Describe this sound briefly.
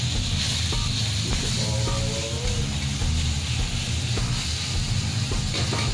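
Cubed beef sizzling on a hot flat-top griddle in bacon fat: a steady hiss over a low hum. A metal spatula scrapes and taps on the griddle a few times as the meat is spread out.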